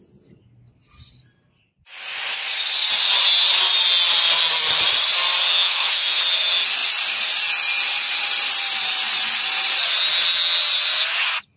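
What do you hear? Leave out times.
Angle grinder with an abrasive disc cutting into a steel blade blank along a marked line.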